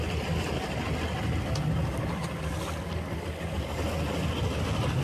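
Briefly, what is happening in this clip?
Boat's outboard motor running steadily at idle, a continuous low rumble under wind and water noise.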